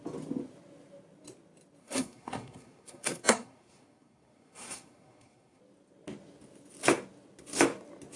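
A cleaver slicing a carrot into rounds on a plastic cutting board: single sharp knocks, spaced unevenly at first, then coming about every 0.7 s near the end.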